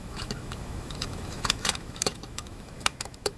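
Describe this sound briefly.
Small plastic LEGO pieces being handled and fitted together.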